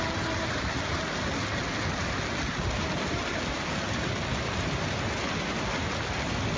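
Hailstorm: hail and heavy rain pelting the ground and pavement, a steady dense hiss with no letup.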